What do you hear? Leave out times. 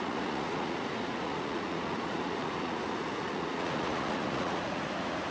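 Loud, steady rush of whitewater from a mountain stream and river rapids.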